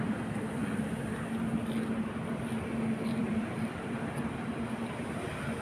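A steady mechanical rumble, like a running engine, with a low steady hum that fades out about four and a half seconds in.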